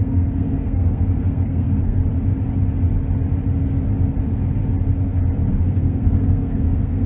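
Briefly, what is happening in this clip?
John Deere S690 combine running while harvesting wheat, heard from inside the cab: a steady low drone with a few constant hum tones.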